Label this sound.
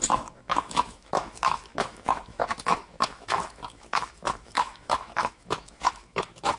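horse hooves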